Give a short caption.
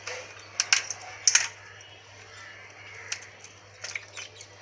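Irregular sharp clicks and clinks as live blue crabs are handled on a steel plate and their top shells are pried off, with shell and claws knocking against the metal.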